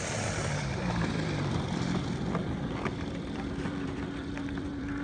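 Propeller engine of a radio-controlled model tow plane running steadily in flight, a constant engine drone.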